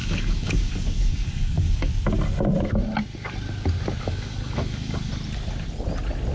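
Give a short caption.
Stand-up paddleboard paddle dipping and pulling through calm water: small splashes and drips over a steady low rumble.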